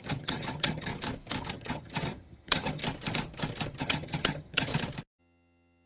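Typewriter keys clacking rapidly in an irregular stream, with a short break about halfway through, stopping suddenly a little after five seconds.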